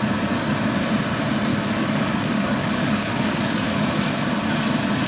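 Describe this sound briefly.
Floured trout fillet frying in hot fat in a cast-iron skillet: a steady sizzle as it cooks skin side down, over a low steady hum.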